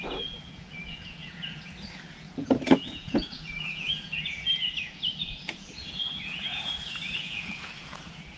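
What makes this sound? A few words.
birds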